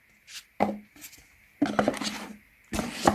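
A phone being set into the tray of its cardboard retail box and the lid slid on: a few short scrapes and taps of cardboard and plastic, then a longer rub with a low thump near the end as the box closes.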